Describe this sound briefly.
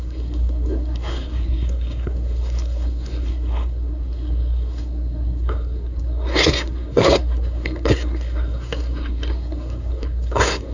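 Wooden spoon stirring sticky natto, raw egg yolk and raw bonito in a plastic bowl.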